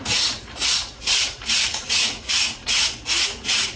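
Ratchet wrench clicking in quick back-and-forth strokes, about two and a half a second, as it snugs down bolts on a Farmall 450 engine's rocker arm assembly.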